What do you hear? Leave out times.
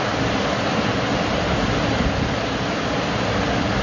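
Water pouring over a low weir into the river: a steady, unbroken rush of falling water.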